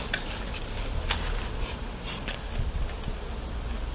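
A few short puffs from a beekeeper's bellows smoker in the first second and a half, then one more a little later, over a steady low background rumble.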